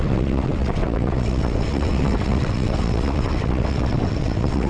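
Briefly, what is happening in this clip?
Steady wind buffeting the rider's camera microphone while riding a mountain bike, a constant low rumble with no breaks.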